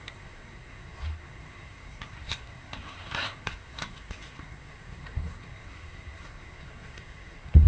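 A plastic bottle handled close to the microphone: scattered small clicks and a short crinkle about three seconds in, then a low thump near the end.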